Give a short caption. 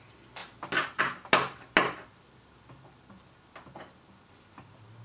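Sharp taps and clicks from tools being handled at a soldering bench.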